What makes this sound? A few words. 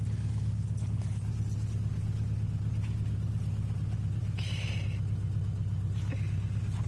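rumble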